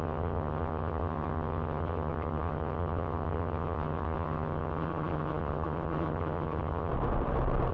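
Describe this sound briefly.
Fiat Siena's in-cabin engine and road noise while driving, picked up by the dashcam's built-in microphone: a steady drone with a low engine hum running under it.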